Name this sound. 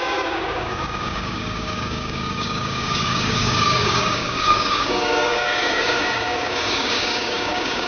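freight train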